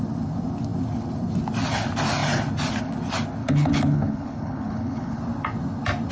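Coarse salt tipped from a wooden spoon into a stainless steel pot of heating water: a grainy hiss about one and a half seconds in, then a few knocks of the wooden spoon against the pot near the middle, and two light ticks near the end. A low steady hum from the gas burner and the heating water runs underneath.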